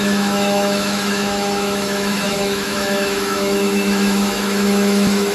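Electric handheld sanders running on wooden door panels, a steady motor hum over the grit's hiss that dips briefly twice as the sanders are worked.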